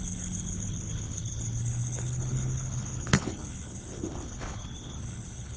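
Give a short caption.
Crickets trilling in a steady, high, pulsing tone.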